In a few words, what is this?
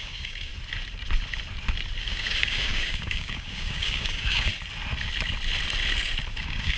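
skis on snow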